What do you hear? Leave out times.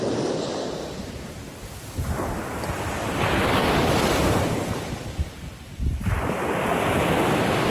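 Black Sea surf breaking and washing up a sandy beach, swelling and falling back several times, with wind buffeting the microphone.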